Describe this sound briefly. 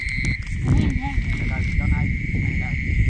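A steady high-pitched chorus of night-calling animals in the field, holding one unbroken pitch, over a low shifting rumble of noise on the microphone.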